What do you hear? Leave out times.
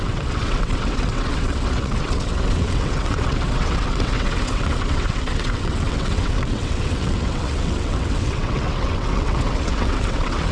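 Mountain bike descending fast: steady wind noise over the camera's microphone, mixed with the rumble of the tyres on the track.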